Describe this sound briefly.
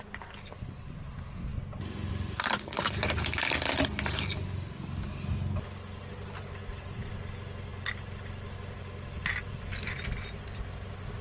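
A car tyre rolling over and crushing plastic toys and plastic bottles one after another: a series of sharp cracks and crunches of breaking plastic over a car engine's steady low running.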